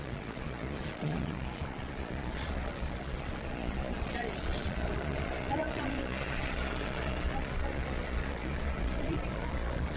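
City street ambience on a handheld camera mic: steady low rumble of wind on the microphone and traffic, with faint voices and a single knock about one and a half seconds in.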